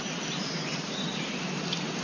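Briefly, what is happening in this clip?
Small birds chirping in short, scattered calls over a steady hiss of background noise.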